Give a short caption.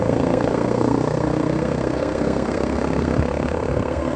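Motorcycle engine running on the move, with wind on the microphone.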